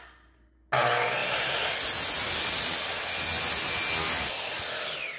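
Metabo HPT C10FCH2 10-inch compound miter saw starting suddenly about half a second in and cutting through thin PVC T-trim. Near the end the motor winds down with a falling whine.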